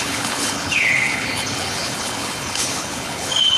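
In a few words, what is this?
animal call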